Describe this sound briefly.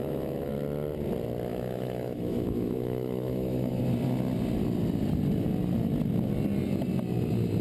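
Pit bike single-cylinder four-stroke engines at racing speed, the on-board bike revving up and down as it shifts and brakes for corners.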